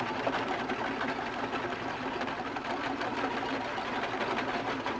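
A steady, fast mechanical rattling drone, a stylized soundtrack effect rather than a recorded natural sound.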